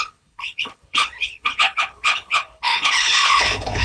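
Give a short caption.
Guineafowl giving rapid, harsh repeated calls.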